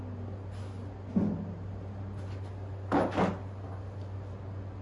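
Two knocks over a steady low hum: a single knock with a short ringing tail, then a louder double knock about two seconds later.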